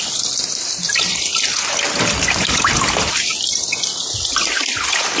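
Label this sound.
running water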